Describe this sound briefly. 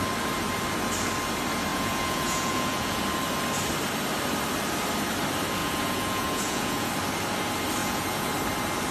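Bottle labelling machine running at production speed.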